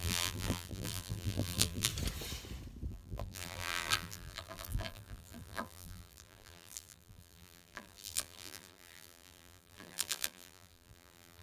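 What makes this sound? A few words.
hand tools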